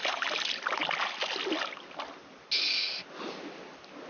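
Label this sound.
fish splashing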